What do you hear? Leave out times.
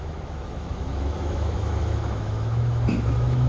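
Jeep Wrangler engine running at low revs as it crawls up rock ledges.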